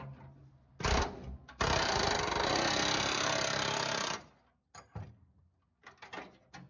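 Pneumatic air chisel hammering through the welded steel sheet metal of a 1966 VW Beetle's heater channel. A short burst comes about half a second in, then a loud, continuous run of rapid hammering lasts about two and a half seconds as it cuts through the last of a welded-on patch.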